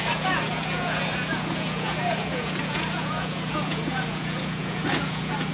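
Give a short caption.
Steady low drone of a fire pump engine driving the hose lines, with many people talking and calling out over it.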